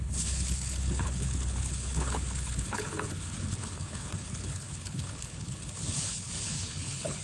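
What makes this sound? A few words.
frying pan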